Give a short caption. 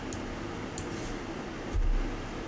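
A few sharp computer mouse and keyboard clicks spread out.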